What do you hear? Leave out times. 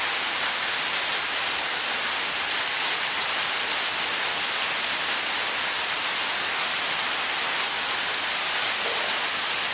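Steady rain-like hiss.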